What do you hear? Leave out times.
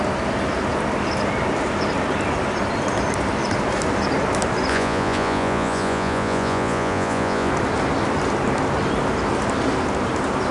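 Outdoor ambience.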